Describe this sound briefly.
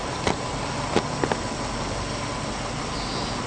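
Subaru Impreza WRX STI's turbocharged flat-four boxer engine idling steadily, heard from in front of the open engine bay.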